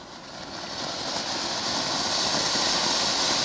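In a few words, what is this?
firework fountain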